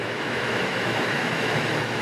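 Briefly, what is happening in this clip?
JR Central KiHa 75 diesel railcar on the Rapid Mie pulling into a station platform: a steady rumble of the engine and the wheels on the rails.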